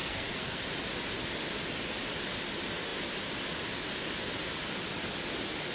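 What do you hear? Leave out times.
Steady rush of a mountain stream's flowing water and riffles.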